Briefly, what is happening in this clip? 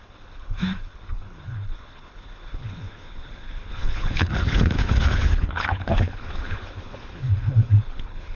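Whitewater surf sloshing and churning around a waterproof camera held in the water.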